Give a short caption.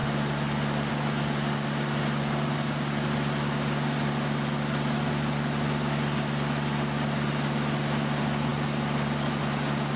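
Inboard engine of a river cruise boat running steadily under way, heard from on board: a constant drone with a strong low hum and an even hiss above it.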